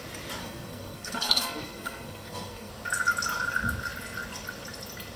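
Strawberry-steeped vodka pouring from a jar through a metal mesh strainer into a tall container, trickling in two short spells, about a second in and about three seconds in.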